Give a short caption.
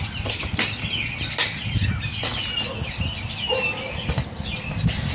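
Sharp plastic clicks and taps as a baby handles the toys on a plastic activity center, over birds chirping with short, repeated, downward-sliding calls.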